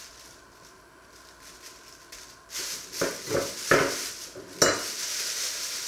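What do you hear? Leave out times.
Thin plastic film crinkling and rustling as it is peeled off a strip of raw beef.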